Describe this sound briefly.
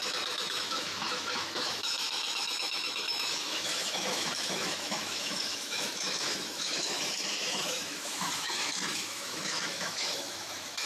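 Pneumatic rock drill running continuously: a fast, even hammering rattle with a steady hiss.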